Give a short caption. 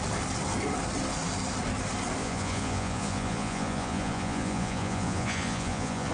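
Water jet from a hose spraying against a heavy truck's front, a steady hiss and splatter, over a low engine running steadily.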